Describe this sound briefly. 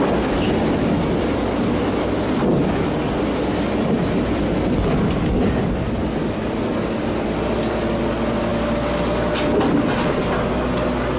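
Freight cars of a slow-moving work train rolling past close by, with a steady engine hum and the rumble and clatter of wheels on rail.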